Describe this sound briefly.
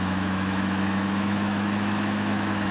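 Soviet 4x4 jeep's engine running under load as it crawls through deep mud.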